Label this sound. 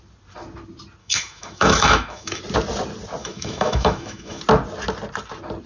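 scissors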